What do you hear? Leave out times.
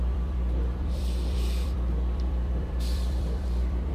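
A steady low hum, with two short, hissy breaths drawn by a man close to the microphone.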